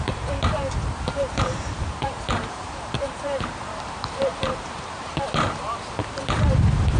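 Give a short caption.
A football is kicked against a boarded wall in a steady rhythm of soft touches.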